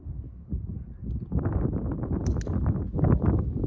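Wind buffeting the microphone: a rough, crackling rumble that builds up and is loudest in the second half, with a couple of sharp clicks near the middle.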